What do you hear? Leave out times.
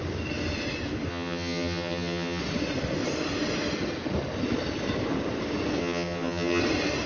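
Intermodal freight train of container and trailer flatcars rolling past: steady rumble and clatter of steel wheels on the rails, with high wheel squeal at times.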